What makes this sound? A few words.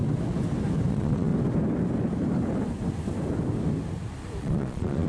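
ocean surf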